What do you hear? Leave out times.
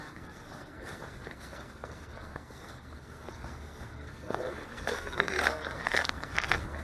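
Indistinct voices of people talking some way off, picked up by the boat's onboard camera.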